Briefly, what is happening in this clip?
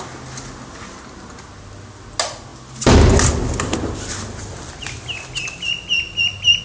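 Duckling peeping.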